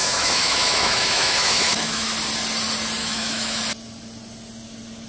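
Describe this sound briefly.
Carpet extraction wand in use: a steady vacuum-motor hum under a loud rush of air and water being sucked up through the wand head as it is pulled across wet carpet.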